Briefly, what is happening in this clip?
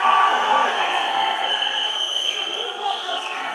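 Audience shouting and cheering for bodybuilders posing on stage, many voices overlapping, with two louder swells.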